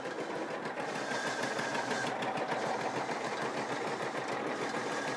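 Engine of a Magna Trac mini crawler dozer running steadily, with its belt-and-pulley track drive engaged and turning, giving a fast, fine rattle. A hiss with a thin whine rises briefly about one and a half seconds in.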